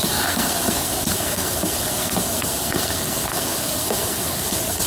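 Woodpecker pecking at dead wood while hunting grubs: single sharp taps at an uneven pace, two or three a second, not a drumming roll.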